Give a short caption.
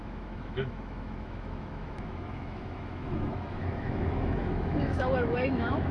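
Car engine and road noise heard from inside the cabin.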